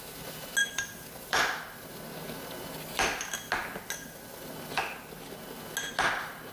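A bar muddler pounding diced pear against the bottom of a cut-glass tumbler: about eight sharp knocks, irregularly spaced, several of them followed by a brief ring from the glass. The loudest knock comes about one and a half seconds in.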